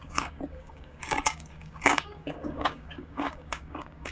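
Close-miked chewing of crispy fried chicken: an irregular string of sharp crunches and mouth clicks, a few a second.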